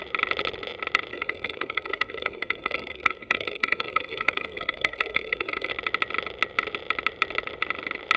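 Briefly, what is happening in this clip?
Powerboat engine running steadily, with dense rapid crackling throughout.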